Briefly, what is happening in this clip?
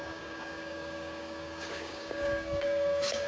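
Inverter welder humming with two steady tones.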